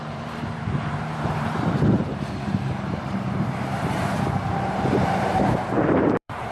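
Motorway traffic with a Mercedes-Benz Actros articulated lorry approaching: a steady low diesel drone and tyre rumble that grows louder toward the end, with wind buffeting the microphone. The sound cuts out for an instant near the end.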